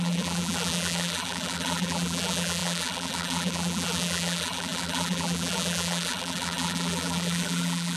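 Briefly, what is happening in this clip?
Mitsubishi Pajero's engine running steadily under load as the 4x4 ploughs through deep muddy water, with the water splashing and surging against its front. The engine note holds nearly level, dipping slightly now and then.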